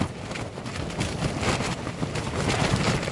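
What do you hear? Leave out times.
Strong gusting wind shaking a tent, heard from inside: the tent fabric flaps and rattles with many quick snaps, swelling and easing with the gusts.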